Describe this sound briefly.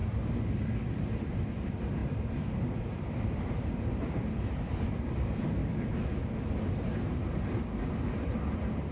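Running noise inside a Toei 5500 series subway car travelling at steady speed through a tunnel: a constant low rumble of wheels and running gear on the rails.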